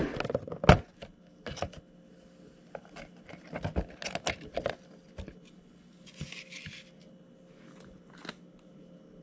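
Thin clear plastic deli cup lid being pried loose and pulled off by hand: irregular sharp clicks and crinkling snaps of the plastic, loudest in the first second, with a short rustle a little after the middle.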